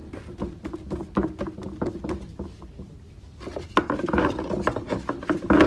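Thin wooden rolling pin (oklava) rolling and knocking on a floured wooden board as dough is rolled out: an irregular run of wooden clicks and knocks with rubbing, louder from about three and a half seconds in.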